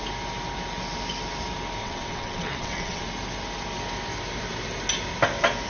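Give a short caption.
Melted butter sizzling steadily in a pan as minced garlic is spooned in, with a few light clinks of a metal spoon against a glass jar.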